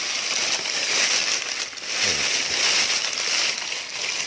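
Dry leaves and brush rustling and crunching, swelling and fading several times, as someone pushes through a trampled banana clump on foot. A short voice sound about two seconds in.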